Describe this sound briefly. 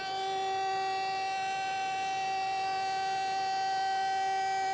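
Factory siren winding up quickly to one steady, loud held tone.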